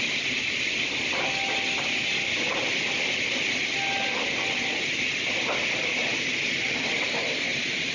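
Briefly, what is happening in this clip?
Retro C component saw line with its auto-feeding live deck running: a steady hiss, with short clattering knocks as boards are moved along the deck and fed into the saw.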